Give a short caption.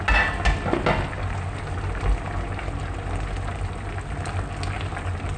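A pan of smoked catfish and carrot curry simmering with a steady bubbling hiss, stirred with a wooden spatula.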